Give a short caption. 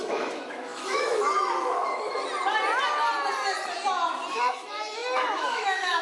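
A roomful of young children talking and calling out at once, many high voices overlapping into a steady chatter with no single voice clear.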